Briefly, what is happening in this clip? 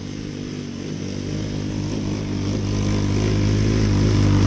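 Coolster Mini Jeep's 125cc single-cylinder four-stroke engine running steadily as the small vehicle drives across the field toward the microphone, growing louder as it approaches.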